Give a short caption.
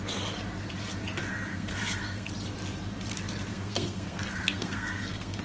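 Close-miked eating sounds of a man eating rice and fish curry with his fingers: wet chewing and lip-smacking with many small clicks and squelches, over a steady low hum.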